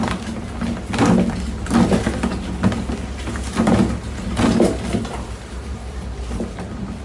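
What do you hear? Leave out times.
Rats scrambling over a plastic bin trap and its ramp.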